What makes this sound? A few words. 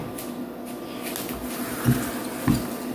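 room tone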